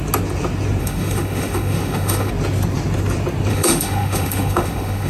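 Small screwdriver clicking against the screws and plastic of an air conditioner indoor unit's terminal block: a few faint scattered clicks, two sharper ones about three and a half seconds in and near the end, over a steady low hum.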